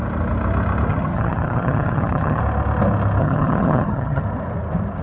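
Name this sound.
tractor engine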